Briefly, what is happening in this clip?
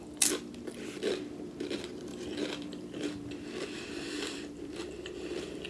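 Chewing and crunching of loaded nachos: irregular crisp bites of tortilla chips and wet chewing. A paper napkin rustles as it is wiped across the mouth.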